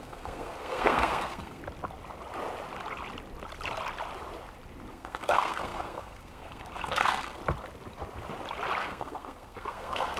promenade au fil de l'eau, Brison-Saint-Innocent, France - Vaguelettes
Au bord de l'eau, près d'un morceau de bois flotté mis en mouvement par la force des vagues.
Auvergne-Rhône-Alpes, France métropolitaine, France, 6 September 2022